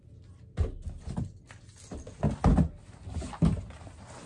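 Shoes being handled and knocked against cardboard boxes while sorting: a run of dull thumps and knocks with rustling between them, the loudest thump a little past the middle.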